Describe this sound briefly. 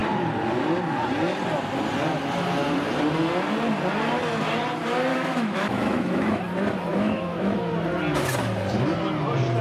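Several banger racing cars' engines revving over one another, their pitch rising and falling continually as the cars race round the track.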